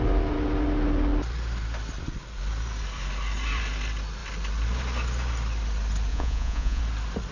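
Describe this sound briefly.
Jeep Wrangler engine running low and steady as it crawls over rock.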